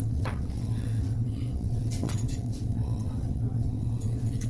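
A metal fork clinking a few times against a ceramic plate of food, over a steady low hum.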